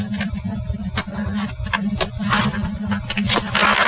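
Pages of a paper instruction booklet being turned and handled: soft papery rustles and crinkles that come in clusters, about midway and again near the end, over a steady low hum.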